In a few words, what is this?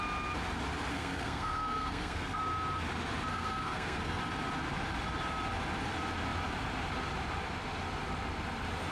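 reverse alarm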